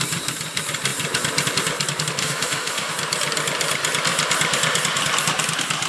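Live steam model locomotive running across a bridge: quick, even exhaust chuffs, several a second, over a steady steam hiss, getting louder as it draws near.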